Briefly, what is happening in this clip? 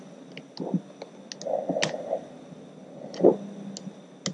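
Irregular light clicks and clinks of a socket wrench and extension being handled while fitting small screws.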